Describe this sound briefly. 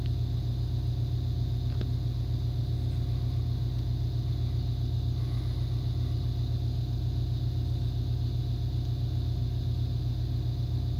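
A steady low hum.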